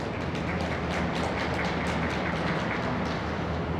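Audience clapping: many scattered hand claps that start just after the skater's final pose and die away after about three seconds, over a steady low hum.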